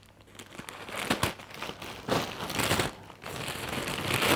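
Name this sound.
plastic bag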